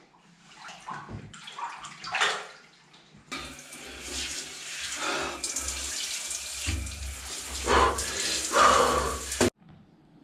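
Water splashing in a bathtub, then a handheld shower head spraying water onto a person and the tub from about three and a half seconds in, a steady rush that swells louder near the end and cuts off abruptly.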